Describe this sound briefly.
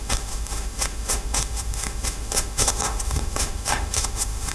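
A tarot deck shuffled by hand.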